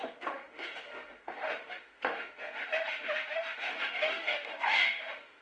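Metal spoon scraping and clinking against the sides and bottom of a metal pot, stirring a thick masala in a run of irregular strokes.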